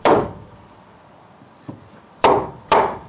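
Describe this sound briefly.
Hammer blows on a steel pry bar, driving it into old barn wood. The sharp strikes come in quick groups of three to six with short pauses between, some with a bright metallic clink.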